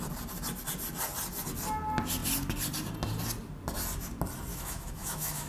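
Chalk writing on a chalkboard: a quick run of short scratching strokes as words are written out.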